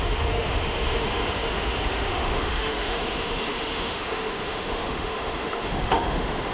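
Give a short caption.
Wind rushing over a bike-mounted action camera's microphone, with the hum of road tyres, as a road bike rides along.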